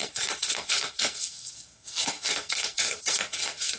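A deck of oracle cards (Kyle Gray's Gateway of Light Activation Oracle) shuffled by hand to draw another card: a rapid run of quick card flicks and taps, with a short pause about one and a half seconds in.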